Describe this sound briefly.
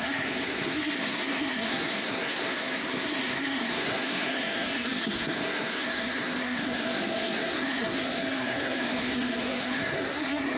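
Shark upright vacuum cleaner running steadily as it is pushed across a shag rug: a constant motor tone over the rush of air.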